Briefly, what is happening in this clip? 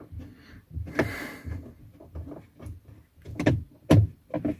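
Small clicks and knocks of a screwdriver and hands working the screws of a car's plastic trim cover.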